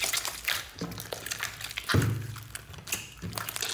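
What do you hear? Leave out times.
Hands squeezing and kneading a large mass of soft, sticky slime mixed with small beads: irregular sticky clicks and squelches.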